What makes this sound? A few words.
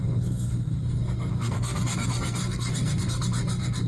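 marker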